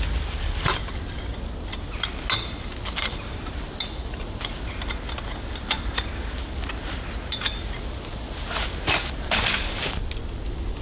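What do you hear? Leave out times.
Metal tent pole sections knocking and clinking as they are handled and fitted together.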